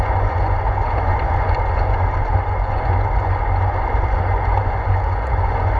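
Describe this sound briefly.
Bicycle riding over wet pavement, heard through a handlebar-mounted GoPro Hero 4: a steady low rumble of wind and road vibration with an even hiss of tyres on the wet road.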